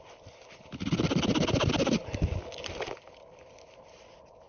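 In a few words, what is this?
snow crunching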